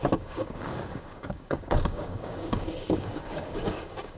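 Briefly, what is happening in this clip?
Thick car floor carpet being pulled back and folded over the floor pan: a rustling scuff with a few sharp knocks.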